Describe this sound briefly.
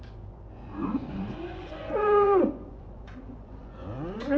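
Cows mooing.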